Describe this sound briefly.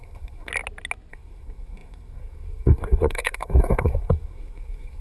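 Muffled underwater sound picked up by an action camera held below the surface.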